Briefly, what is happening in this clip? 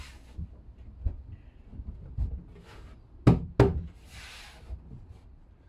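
Pine boards knocked and slid against each other as they are fitted, with scattered wooden thumps and a few short scrapes.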